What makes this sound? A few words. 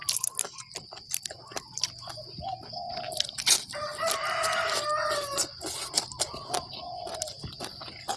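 rooster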